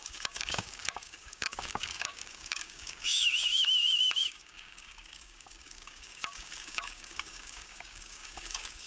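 Wheels of a dog-drawn rig rolling over a leaf-strewn dirt trail: steady crunching with many sharp clicks and rattles. About three seconds in, a loud warbling whistle sounds for just over a second.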